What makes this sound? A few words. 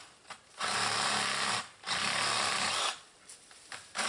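power tool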